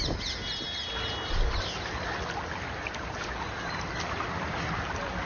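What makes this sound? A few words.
birds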